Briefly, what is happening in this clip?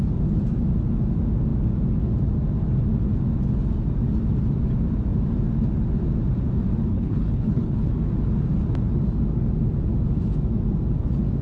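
Steady low roar of an Airbus A330-300 cabin at cruise: engine and airflow noise heard from an economy seat.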